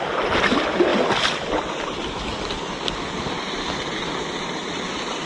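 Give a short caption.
Steady rush of flowing river water.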